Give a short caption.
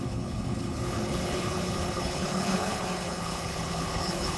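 Low steady rumble.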